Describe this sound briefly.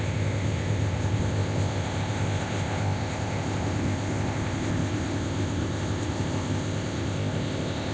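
Mobile rubble crusher running: its engine and crushing and conveyor machinery make a loud, steady low hum with a constant rattle.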